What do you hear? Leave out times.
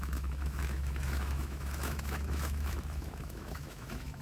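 Shallow river water splashing and sloshing as someone wades and handles a woven plastic sack.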